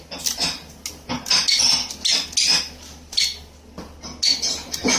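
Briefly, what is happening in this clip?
Java sparrow giving short, sharp chirping calls, one at a time and in quick runs of several.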